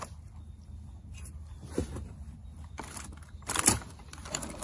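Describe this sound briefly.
Curved hand pruning saw cutting through splintered wood in irregular strokes.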